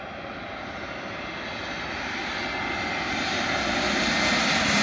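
Airbus A320neo jet airliner on final approach, its engines giving a steady rushing noise that grows louder as it nears, with a faint high steady whine above.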